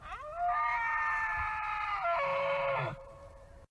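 A single long animal call with a clear pitch. It glides up, holds steady for about two seconds, steps down in pitch, and falls away about three seconds in.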